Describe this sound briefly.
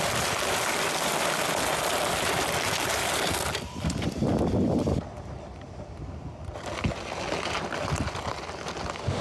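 Loose gravel crunching steadily under the aggressive-tread foam-filled tyres of a Quantum Stretto power wheelchair as it drives.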